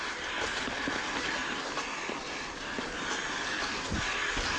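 Mountain bike rolling down a rough trail: a steady rush of tyre and wind noise, with the bike rattling and knocking irregularly over bumps.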